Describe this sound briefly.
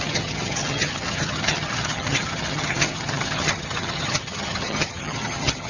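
Fully automatic kraft paper bag making machine running.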